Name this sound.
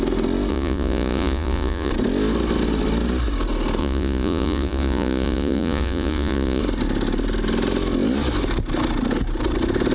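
motorcycle engine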